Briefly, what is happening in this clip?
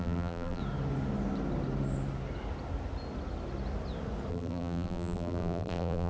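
Diesel multiple unit's underfloor engine running with a low, wavering drone.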